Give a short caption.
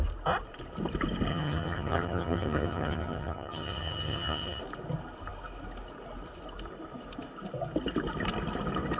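A scuba diver breathing through a regulator, heard muffled inside an underwater camera housing.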